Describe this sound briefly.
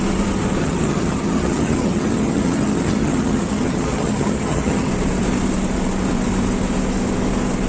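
Steady drone of a highway coach's engine and road noise, heard from inside the bus cabin while it runs at speed, with a low hum that swells in places.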